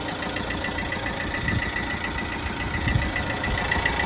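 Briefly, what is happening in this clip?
Vauxhall Corsa van engine idling steadily, heard close up under the open bonnet.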